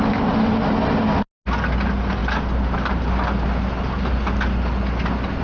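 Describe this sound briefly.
Fendt tractor diesel engines running steadily under load while working a potato field, over three shots cut together with two brief drop-outs.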